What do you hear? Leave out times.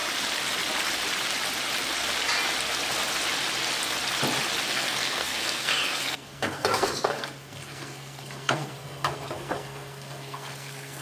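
Battered chicken pieces deep-frying in a vat of hot oil, a loud steady sizzle.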